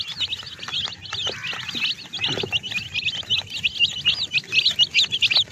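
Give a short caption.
A flock of baby chicks peeping continuously, a dense chorus of many short, high-pitched cheeps overlapping one another.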